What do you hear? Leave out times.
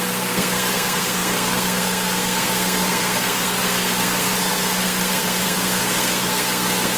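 Outrigger boat (bangka) engine running at steady cruising speed, a loud, even drone over a rush of noise.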